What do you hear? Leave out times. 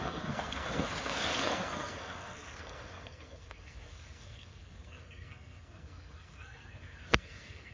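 Birds chirping against low outdoor background noise.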